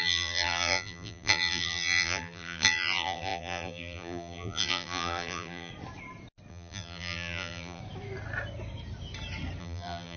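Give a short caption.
Metal spatula scraping and clinking against the sides of a large metal kadai while stirring a simmering curry.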